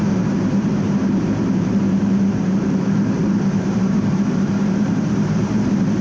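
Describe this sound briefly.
Steady drone heard inside the cockpit of an A-10 Thunderbolt II in flight: its twin TF34 turbofan engines and the rush of air over the canopy, an unbroken low hum with no break.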